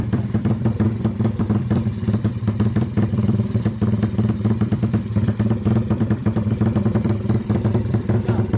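Honda Tiger's single-cylinder four-stroke engine running through a loud aftermarket Pekajaman exhaust, with a rapid, even beat and no clear revs.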